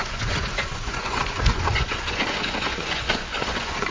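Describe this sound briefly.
Hooves of a pair of Hallikar bullocks stepping on freshly ploughed soil as they pull a plough, with the plough dragging through the earth and a low rumble throughout.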